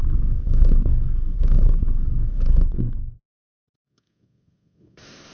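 A cat purring loudly, four slow breath cycles over about three and a half seconds, then it stops. A short burst of hiss comes just before the end.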